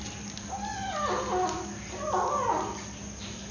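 Cat meowing: about three short, high calls that fall in pitch.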